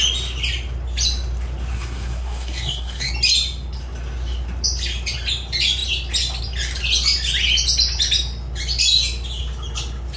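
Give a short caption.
Fischer's lovebirds chirping: a busy, irregular stream of short, shrill high-pitched calls, some louder than others, over a steady low hum.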